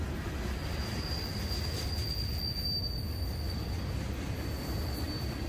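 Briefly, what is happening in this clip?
Freight cars of CSX train Q421 rolling past: a steady heavy rumble of steel wheels on rail.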